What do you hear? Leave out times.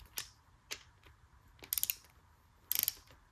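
Ratchet-head torque wrench clicking in short, irregular runs as it snugs down a connecting-rod cap bolt on a first 180 inch-pound pass.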